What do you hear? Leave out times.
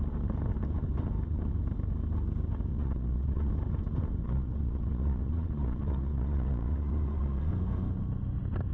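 Legend car's Yamaha four-cylinder motorcycle engine running at low revs, a steady low rumble heard from inside the cabin as the car creeps along at walking-to-jogging pace and comes to a stop.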